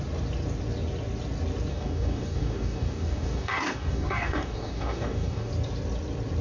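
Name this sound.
pot lid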